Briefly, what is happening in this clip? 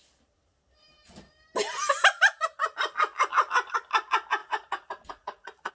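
A pet yelling: a few faint calls.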